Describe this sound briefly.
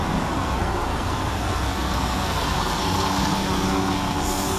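West Midlands Railway Class 172 Turbostar diesel multiple unit pulling away from the platform, its diesel engines humming steadily under power.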